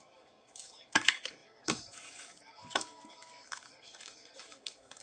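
A few scattered sharp clicks and taps, three of them louder and roughly a second apart, with softer ticks between.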